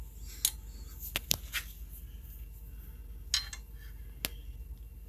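A handful of short, sharp metallic clicks as a steel rule is handled and set against a brass lathe banjo and the iron bed, over a low steady hum.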